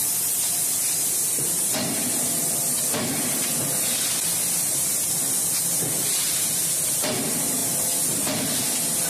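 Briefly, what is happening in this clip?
Forging-line noise.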